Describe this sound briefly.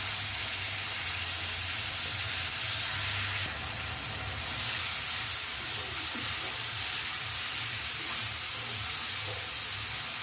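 Wet spice paste and browned onions frying in hot oil in a karahi: a steady sizzle as the masala is sautéed, with a wooden spatula stirring it.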